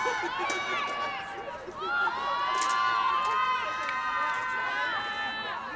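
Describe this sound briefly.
Several women's voices shouting calls to one another across a lacrosse field, overlapping, many of them drawn out.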